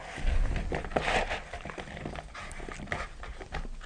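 Cut potato pieces being tossed by hand in a plastic bowl: soft, irregular rustling and knocking as the pieces shift against each other and the bowl.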